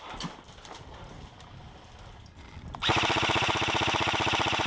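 Airsoft rifle firing a full-auto burst: a loud, rapid, even rattle that starts about three seconds in, lasts about two seconds and stops suddenly.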